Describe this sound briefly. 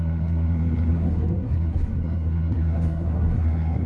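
Alexander Dennis Enviro 400 double-deck bus on the move, heard from inside the passenger saloon: its diesel engine drones deeply under load over steady road and body noise.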